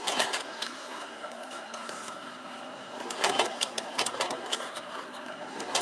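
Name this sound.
sewing machine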